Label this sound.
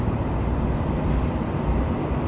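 traffic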